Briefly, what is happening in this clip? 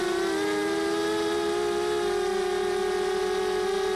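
Motors and propellers of a 250-size FPV quadcopter whining steadily, heard through its onboard camera.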